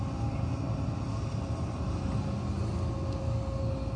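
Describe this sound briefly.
Hidromek 230LC H4 excavator working.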